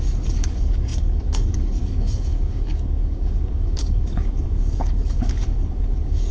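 Trading cards being handled and slid into a clear plastic sleeve: light rustling and a few separate sharp ticks of card and plastic.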